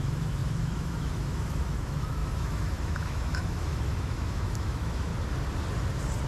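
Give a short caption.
Steady low rumble of road traffic, with a few faint light clicks scattered through it.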